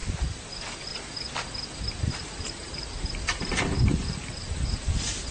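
Low thumps and rustling of a man taking a rabbit out of a wooden hutch and walking off with it, with a few sharp clicks and knocks about three to three and a half seconds in. An insect chirps steadily in the background, about three chirps a second.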